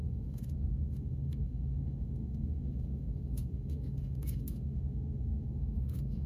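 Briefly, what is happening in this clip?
Small scissors snipping through strips of tape stuck together, a scattering of short separate cuts, over a steady low hum in the room.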